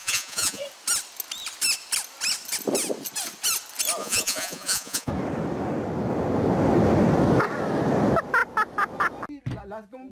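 Short high squeaks repeating rapidly, several a second, for about five seconds. Then a steady rushing noise of ocean surf for about three seconds, followed by a few more squeaks.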